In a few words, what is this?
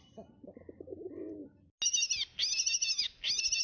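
pigeon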